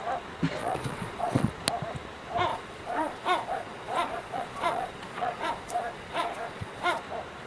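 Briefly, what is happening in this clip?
A flock of seagulls calling without pause.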